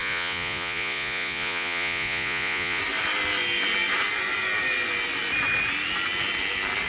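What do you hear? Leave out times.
Angle grinder with an abrasive cut-off disc cutting through rusted steel railway track, a loud steady grinding with a whine whose pitch wanders up and down as the disc is pushed through the cut.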